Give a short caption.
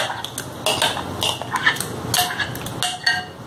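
Metal spoon clinking and scraping against glass bowls as soft fruit pulp is scraped from one bowl into another: a dozen or so irregular sharp clinks, a few ringing briefly.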